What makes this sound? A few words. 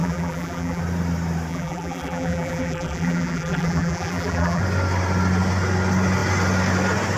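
combine harvester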